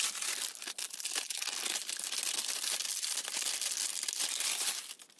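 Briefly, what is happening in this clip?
Thin printed tissue paper crinkling and rustling as it is handled and spread out.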